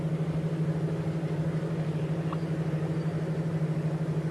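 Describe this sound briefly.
A boat's engine running at a steady speed, a deep even drone.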